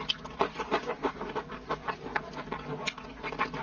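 A person chewing braised pork close to the microphone: irregular lip-smacking and chewing clicks, several a second.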